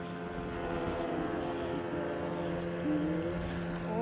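An engine running steadily, its pitch wavering a little.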